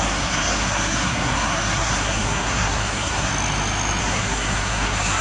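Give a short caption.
Sitcharoen tracked rice combine harvester running steadily as it cuts and threshes through standing rice: a steady low engine drone with a thin high whine over it that wavers slightly in pitch.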